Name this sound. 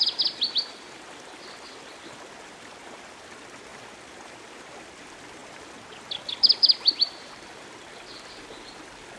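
songbird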